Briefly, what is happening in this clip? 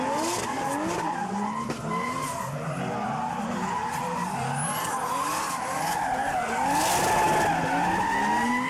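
Drift cars sliding in tandem: engines revving up and down again and again as the throttle is worked, over the hiss and squeal of tyres spinning and sliding sideways on asphalt.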